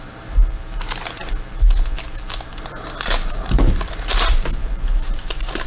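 A foil trading-card pack being torn open and its wrapper crinkled, in several short rasps with a couple of soft knocks against the table.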